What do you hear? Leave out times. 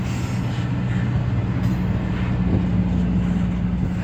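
Double-stack intermodal freight train rolling past: a steady rumble of loaded well cars on the rails, with wheel squeal now and then.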